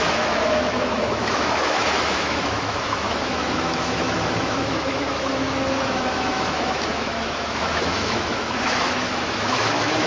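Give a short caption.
Pool water splashing and churning as a person is plunged under and lifted back up in a full-immersion baptism.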